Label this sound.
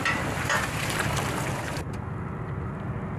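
zipper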